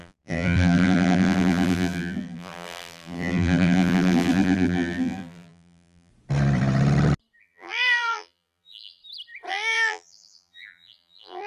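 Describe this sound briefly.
A sequence of animal calls. First a horse whinnies with a wavering pitch. Two long, loud, rough low calls follow.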